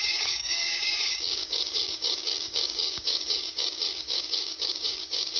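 Toy train running on its track, giving a steady rhythmic chugging of about three beats a second over a low steady hum. A brief pitched, gliding sound comes before the rhythm sets in, about a second in.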